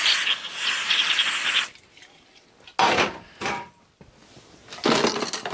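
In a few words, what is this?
compressed air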